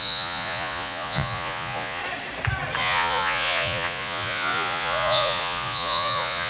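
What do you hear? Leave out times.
Indoor volleyball play in a large hall: the ball being served, passed and hit, sneakers squeaking on the court, and players and spectators calling out, with echo from the hall.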